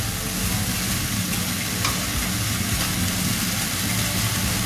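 Steady low mechanical hum with a faint hiss in a kitchen, with one small click about two seconds in.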